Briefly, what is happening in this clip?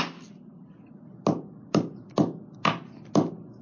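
Hammer blows smashing earbud pieces on a concrete floor.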